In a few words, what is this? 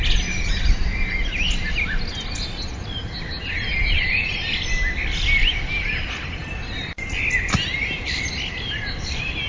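birds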